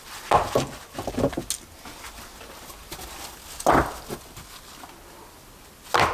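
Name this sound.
wood knocks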